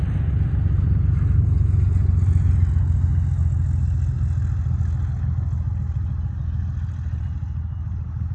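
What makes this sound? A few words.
propeller plane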